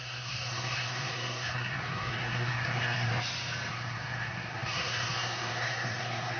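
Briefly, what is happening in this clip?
CSX freight train led by an EMD SD40-2 and GP40-2, with their 16-cylinder 645 diesels, pulling out of a siding. The locomotives run with a steady low rumble that grows louder as they approach.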